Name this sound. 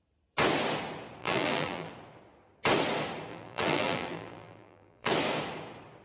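gunshot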